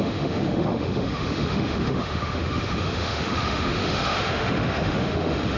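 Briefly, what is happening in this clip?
Two Rolls-Royce Trent 700 turbofans on an Airbus A330-300 spooling up to takeoff thrust and running through the takeoff roll. The engines make a steady roar.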